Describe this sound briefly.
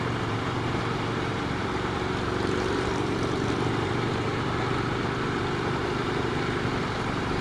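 Harley-Davidson V-twin engine running steadily while the motorcycle cruises, with wind rushing over the microphone.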